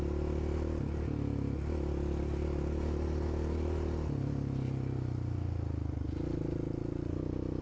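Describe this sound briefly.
Yamaha Raptor 700 ATV's single-cylinder four-stroke engine running at trail speed, its pitch rising and falling as the throttle opens and closes.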